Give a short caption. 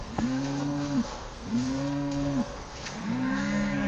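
Cattle mooing.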